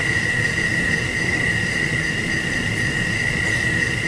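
A faint, steady high-pitched whine that holds one pitch without pulsing, over a low background hiss.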